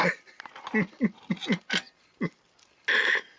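A man's drawn-out exclamation trails off, followed by a string of about seven short, clipped vocal sounds that fall in pitch, like chuckles or grunts of amazement. A short breathy, hissing burst follows near the end.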